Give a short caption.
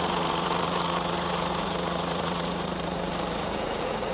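Car engine and road noise heard from inside the cabin while driving.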